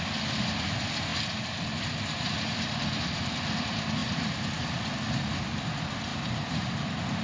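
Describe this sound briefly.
Massey Ferguson 8740S tractor's six-cylinder diesel running steadily under load while it pulls a Massey Ferguson 2270XD large square baler working through straw, the baler's machinery adding a continuous mechanical clatter.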